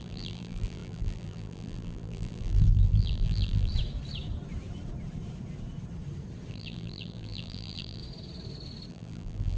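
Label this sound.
bird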